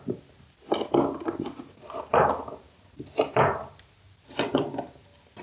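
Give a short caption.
A hand screwdriver turning cam-lock furniture connectors a half turn into wooden panels to lock the joints.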